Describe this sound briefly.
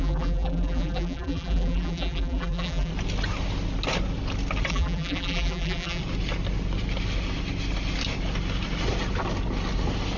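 Mouth sounds of chewing and crunching a Takis-coated Korean fried mozzarella stick, scattered small crackles over a steady low hum inside a car.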